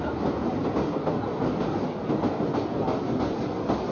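Train wheels rumbling and clattering over the rails, heard from aboard the moving train.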